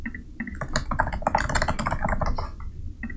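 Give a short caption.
Typing on a computer keyboard.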